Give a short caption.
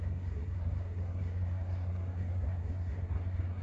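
Metra MP36PH-3S diesel locomotive standing at a stop with its engine running: a deep, steady drone.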